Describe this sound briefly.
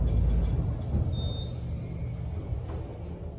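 Otis elevator car setting off upward, heard from inside the cab.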